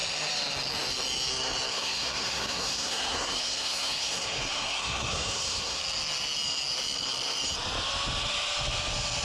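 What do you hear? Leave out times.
A power cutting tool running through the welds of a row of laminated transformer cores one after another. The motor drones steadily.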